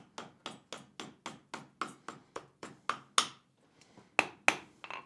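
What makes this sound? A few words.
hammer on anvil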